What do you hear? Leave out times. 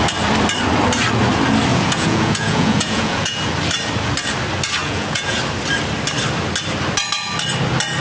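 Metal spatula rapidly chopping and scraping egg on a flat iron griddle (tawa), a fast irregular clatter of metal striking metal.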